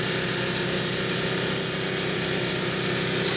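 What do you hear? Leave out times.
MTD snowblower's Tecumseh small engine running steadily while it clears heavy wet snow.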